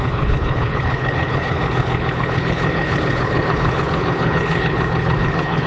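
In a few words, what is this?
tractor engine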